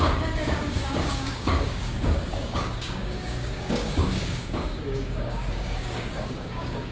Gongzheng St., Fenglin Township - Inside the restaurant
Inside the restaurant
Binaural recordings
Fenglin Township, Hualien County, Taiwan, December 2016